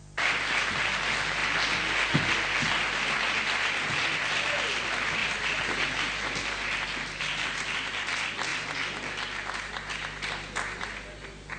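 Audience applauding, starting suddenly about half a second in and dying away near the end.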